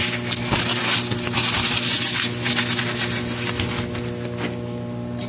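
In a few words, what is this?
rag wiping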